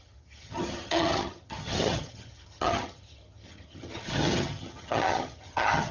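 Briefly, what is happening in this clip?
Hands opening a taped cardboard carton and lifting out plastic bottles in clear plastic film: cardboard crackling and scraping, plastic wrap crinkling, and irregular knocks.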